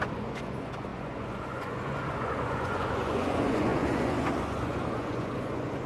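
Road traffic: a steady hum of vehicle engines that swells a little towards the middle, with a few light clicks over it.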